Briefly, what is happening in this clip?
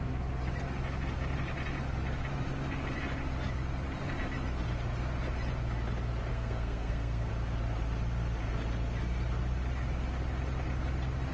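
Tata 3118 twelve-wheeler truck's diesel engine running steadily under way, heard from inside the cab as a continuous low hum with road noise.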